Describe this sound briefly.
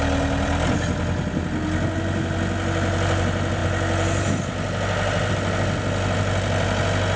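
GEHL 5635 SX skid steer loader's diesel engine running steadily as the machine drives and turns on gravel, with shifting whine over the engine note.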